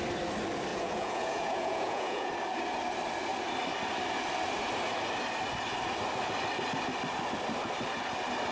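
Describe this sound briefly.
Intercités night train of Corail coaches, hauled by BB 7280 electric locomotive, passing at speed: a steady loud rush of wheels on rail with clickety-clack over the joints and a held ringing tone from the wheels.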